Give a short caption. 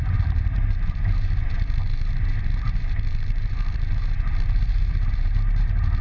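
ATV engine running steadily on a rough trail, heard as a constant low rumble through a mounted action camera, with a few sharp knocks as the machine jolts over rocks.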